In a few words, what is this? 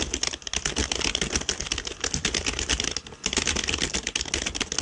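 keyboard typing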